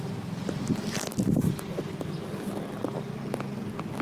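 Handling noise: a cluster of light knocks and taps about a second in and two more around three seconds, over a steady low hum. No strummed chords.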